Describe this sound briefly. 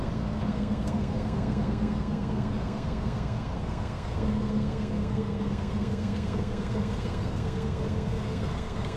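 Boeing 737 flight deck during the climb after takeoff.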